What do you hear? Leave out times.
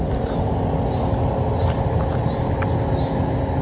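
Insects calling in woodland.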